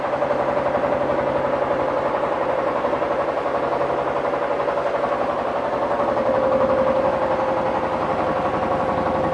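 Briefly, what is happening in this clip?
Fishing boat's inboard engine running steadily while the boat is under way, a constant drone with a steady tone.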